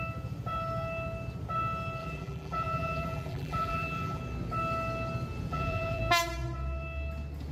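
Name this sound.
train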